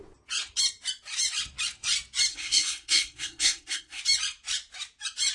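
Parrots squawking: a fast run of harsh, high calls, about four a second. A single short thump comes just before the calls begin.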